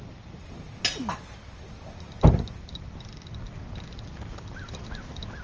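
A single heavy thump about two seconds in, over a steady low outdoor background, with a few faint short chirps near the end.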